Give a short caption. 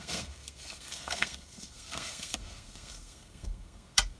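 Paper sheets being handled, rustling and scraping in irregular bursts on a wooden tabletop.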